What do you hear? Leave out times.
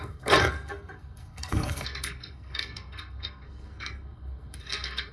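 Ratcheting wrench clicking in quick runs as a caster's mounting nut is tightened onto a steel dolly frame, with a few louder knocks of metal parts.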